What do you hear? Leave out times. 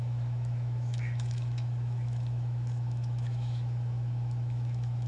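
A steady low hum throughout, with scattered faint ticks and light clinks as crushed pistachios are sprinkled over filo pastries.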